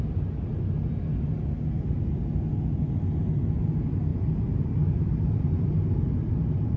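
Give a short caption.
Airbus A350-900 airliner heard from inside the cabin during takeoff: a steady, loud low rumble of its Rolls-Royce Trent XWB engines and airflow, growing slightly louder.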